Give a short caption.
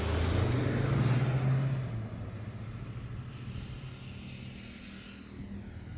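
Two cars, an SUV and a sedan, accelerating hard side by side in a drag race.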